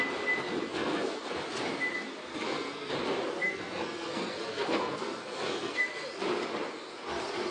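Electric 1:10 RC short course trucks racing on an indoor track: a continuous clatter of motors, tyres and suspension echoing in the hall, with a short high beep every second or two and occasional knocks.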